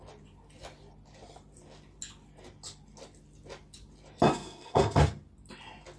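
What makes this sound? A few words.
chewing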